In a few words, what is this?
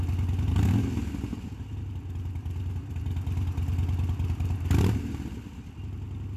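motorcycle engine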